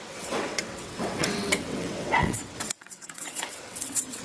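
A bunch of keys jangling and clicking against a security door's lock as the door is unlocked, with a dog barking faintly now and then behind it.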